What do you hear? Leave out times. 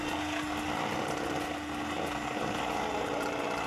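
Electric hand mixer running steadily at one speed, its motor humming as the beaters whisk egg and fresh cream in a plastic bowl.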